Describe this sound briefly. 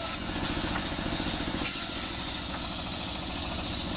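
Single-cylinder diesel engine chugging steadily as it drives a belt-driven circular table saw ripping jackfruit wood into planks.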